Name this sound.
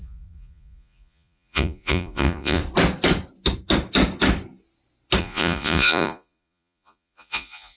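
hammering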